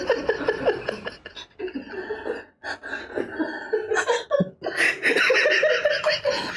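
A man laughing hard, in several long bursts of quick pulses with brief breaks for breath between them.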